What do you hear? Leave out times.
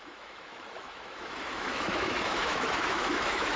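Steady rush of water splashing from pool water features, a spa spillover and wall jets falling into the pool.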